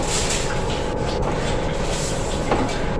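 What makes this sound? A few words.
room tone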